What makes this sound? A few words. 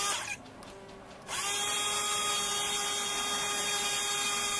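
power tool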